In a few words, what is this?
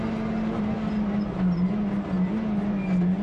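rally car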